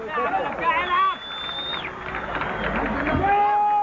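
Stadium crowd noise at a football match. A long, steady, high whistle sounds about a second in and lasts about a second, and a held pitched call or horn comes near the end.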